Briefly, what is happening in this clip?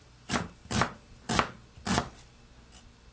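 Kitchen knife cutting a red onion on a plastic cutting board.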